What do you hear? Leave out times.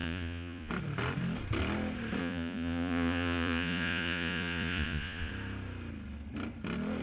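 Can-Am Renegade 800R ATV's V-twin engine, heard close from the machine itself, revving up hard and dropping back again and again as the throttle is opened and closed on a dirt track. A few sharp knocks come through from the bumps.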